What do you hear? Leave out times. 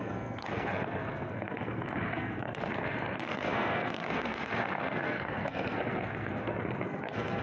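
Aerial fireworks going off in a dense, continuous barrage: overlapping crackling with frequent sharper bangs throughout.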